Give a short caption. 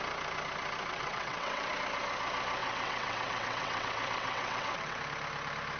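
Ford 6810 tractor's diesel engine running steadily as it carries a tank on its front loader, its pitch shifting a couple of times.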